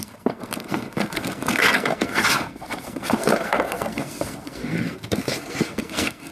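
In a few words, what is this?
plastic bag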